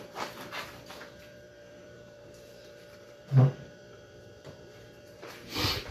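Small knife cutting through the crust of a French bread roll in a few short strokes, then a single sharp knock about three and a half seconds in as something is set down on the table, and a brief rustle near the end, over a steady low hum.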